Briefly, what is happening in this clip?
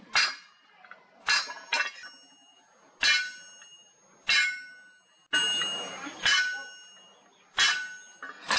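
Hammer tapping a small hand chisel to engrave lettering into a leaf-spring-steel cleaver blade.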